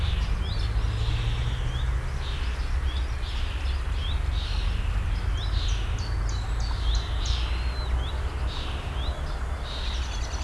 Eiche, Ahrensfelde, Germany - Grenzteich, pond ambience
ambience heard within a swampy area, call of a cuckoo (Kuckuck)
(SD702, DPA4060)